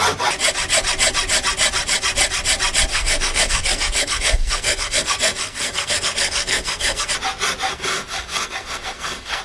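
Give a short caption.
Hand-sawing hardwood with a wooden frame saw.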